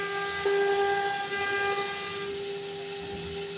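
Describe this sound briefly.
CNC router spindle running at high speed with a steady high whine while its bit carves a relief design into a fibreboard (MDF) panel.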